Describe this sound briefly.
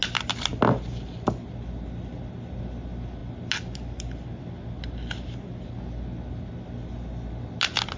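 AA batteries clicking and knocking against a plastic wireless mouse's battery compartment as they are handled in and out.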